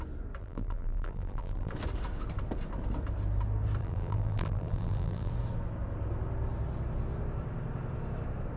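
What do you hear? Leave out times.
Volvo FH460 truck's six-cylinder diesel engine running at low speed, heard from inside the cab.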